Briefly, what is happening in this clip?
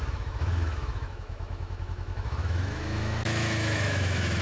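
Honda CB500F's parallel-twin engine through its stock exhaust, warmed up and running stationary: idling steadily.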